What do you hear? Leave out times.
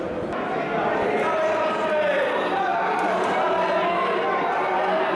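A horse-race commentator calling the race over loudspeakers, with crowd voices underneath.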